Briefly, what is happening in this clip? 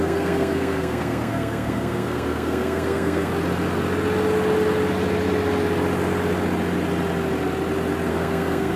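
Swaraj tractor's diesel engine running steadily under load while pulling a three-bottom mouldboard plough.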